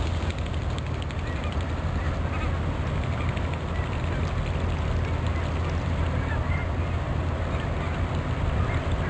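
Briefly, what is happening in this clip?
Steady low drone of a cargo ship's engine carrying across the water, with scattered waterbird calls.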